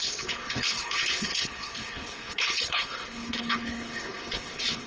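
Labrador puppies moving about: quick, irregular small taps and scuffles of paws and claws. A faint low hum comes in a little past the middle.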